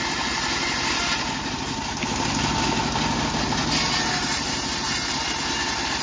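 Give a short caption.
Homemade bandsaw sawmill running steadily while its blade rips dry acacia boards into strips.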